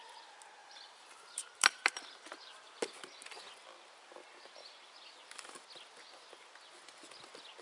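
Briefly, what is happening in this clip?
Hands and a small tool working stony soil in a raised bed: soft scraping and rustling with scattered sharp clicks.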